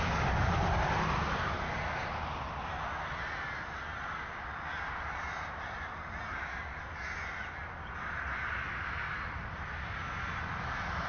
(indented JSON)
{
  "title": "Beaumont, Aire de repos de Beaumont",
  "date": "2010-03-12 14:17:00",
  "description": "France, Auvergne, road traffic, crows, trucks",
  "latitude": "46.76",
  "longitude": "3.14",
  "timezone": "Europe/Berlin"
}